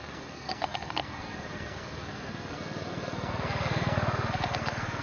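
A passing engine with a fast low throb, growing louder to a peak about four seconds in and then fading.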